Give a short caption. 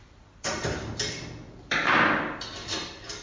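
Irregular metal clinks and knocks, each ringing briefly, as bolts and tools are handled against a tubular metal wheelbarrow frame during assembly.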